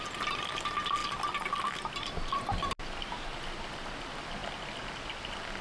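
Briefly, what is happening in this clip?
A thin stream of hot water pouring steadily from a gooseneck kettle onto coffee grounds in a paper filter cone, a slow pour-over brew.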